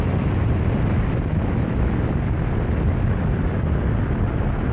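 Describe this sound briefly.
Steady rushing noise of a car driving along a gravel road, from the tyres on gravel and from wind, with no clear engine note standing out.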